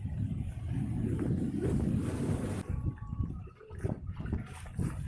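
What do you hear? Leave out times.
Wind buffeting a phone's microphone as an uneven low rumble.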